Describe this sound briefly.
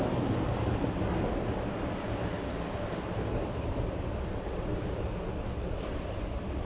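Steady low rumble and wash of water around a Hafema river rapids raft floating along its channel, heard from on board, with wind on the microphone.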